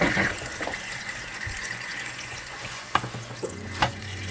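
Tap water running in a steady stream onto stinging nettles in a stainless-steel colander. Near the end, metal tongs turning the leaves knock twice against the colander.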